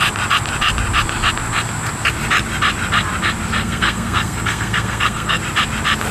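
American Bully puppy panting in quick, even breaths.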